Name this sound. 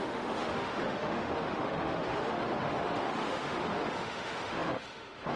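wind noise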